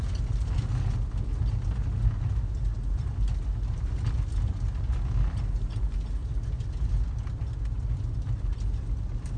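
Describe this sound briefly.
Vehicle driving, heard from inside the cab: a steady low engine drone with light rattles over it.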